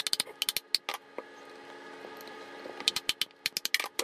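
Rapid sharp taps knocking on the hard shell of a whole coconut to crack it open. They come in two quick bursts, one just after the start and one near the end.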